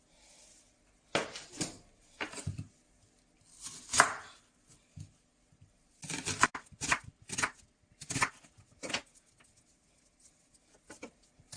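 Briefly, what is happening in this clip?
Kitchen knife slicing an onion on a wooden cutting board.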